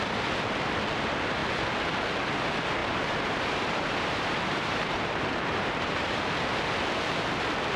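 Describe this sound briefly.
Steady, loud rush of airflow buffeting the microphone of a glider-mounted camera as a tandem hang glider flies. It is an even hiss and rumble with no engine tone in it.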